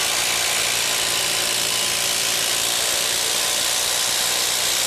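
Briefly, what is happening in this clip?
Bosch IDH182 18-volt brushless impact driver hammering steadily as it drives an 8-inch TimberLOK structural screw down into stacked lumber, at one even level throughout.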